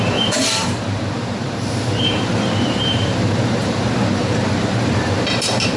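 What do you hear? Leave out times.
Steel kitchenware clanking over a steady low rumble.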